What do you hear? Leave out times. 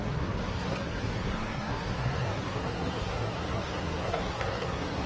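Steady rushing of a forest stream, with a few faint ticks now and then.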